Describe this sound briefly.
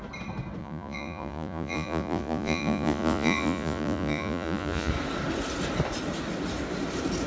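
Metra bilevel commuter train pulling into the station behind its EMD F40PH diesel locomotive.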